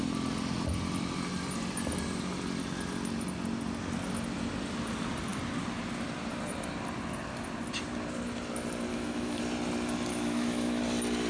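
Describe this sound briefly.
Motorcycle engines running steadily in a group.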